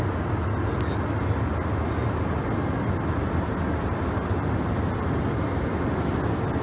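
Steady cabin noise inside an Airbus A321 in flight: the low, even roar of the engines and airflow past the fuselage.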